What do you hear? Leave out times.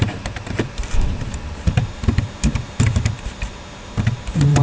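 Computer keyboard being typed on: irregular runs of clicking keystrokes.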